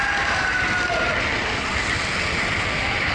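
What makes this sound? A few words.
rooster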